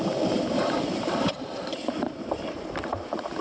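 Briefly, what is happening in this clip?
Cyclocross bike ridden hard over rough ground, heard from a camera mounted on the bike or rider: a steady rough rumble of tyres and rattling frame mixed with wind buffeting the microphone, with a few knocks from bumps.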